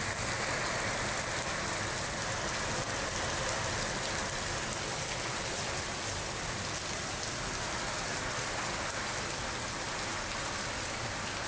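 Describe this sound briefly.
Moderate rain falling steadily: an even, continuous hiss of raindrops on the ground and surroundings.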